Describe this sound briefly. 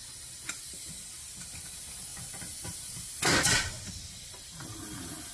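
Pneumatic brad nailer firing 1-inch brads into the wooden box, six sharp bangs in all.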